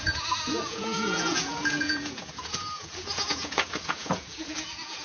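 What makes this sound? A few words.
goat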